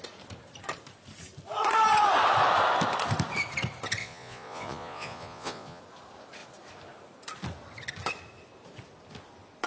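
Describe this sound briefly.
Shuttlecock hit back and forth by badminton rackets in a long, fast rally, a string of sharp cracks.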